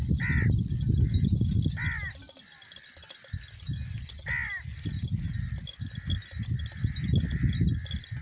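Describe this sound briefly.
Goat herd in a field.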